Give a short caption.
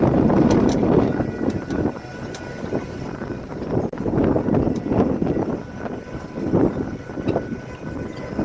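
A longliner fishing boat's engine running under way.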